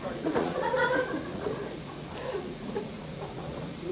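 A faint, distant voice speaking briefly, from about half a second to one and a half seconds in, followed by quieter murmur.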